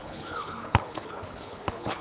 Square Montholon, Rue de Montholon, Paris, France - Paris un 8 mai, une ville sans voiture
H4n + AKG C214